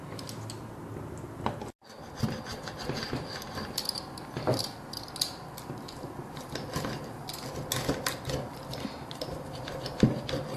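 Rotary pizza cutter rolling and pressing through a thin, crisp pan-baked pizza crust: a run of small irregular crunches and clicks as the wheel cuts through to the plate, with a sharper knock near the end.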